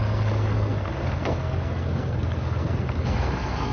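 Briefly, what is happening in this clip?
Diesel engine of a JCB 3DX backhoe loader running steadily, its low drone shifting in pitch a few times, with a Mahindra 475 DI tractor's diesel engine running alongside in the later part.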